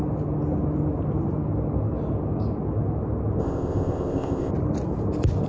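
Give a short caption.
Steady low outdoor rumble.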